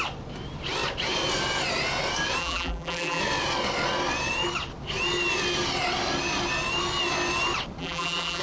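Cordless drill driving pocket-hole screws into a wooden cabinet. The motor whines in runs of about two seconds with brief pauses between them, its pitch wavering as each screw goes in.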